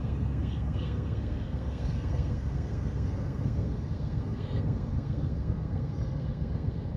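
Birds chirping in short scattered calls over a steady low rumble, as a large cargo ship passes.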